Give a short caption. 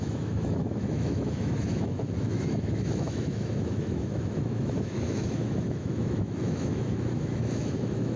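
Motorbike engine running steadily while riding along a street, heard from on board the bike as a continuous drone mixed with road noise.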